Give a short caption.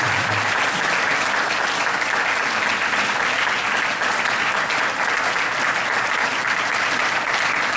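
Audience applauding: many hands clapping at once, breaking out suddenly and going on steadily.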